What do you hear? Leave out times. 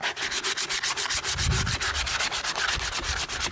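Sandpaper rubbed back and forth over a wooden knife handle in quick, rapid strokes.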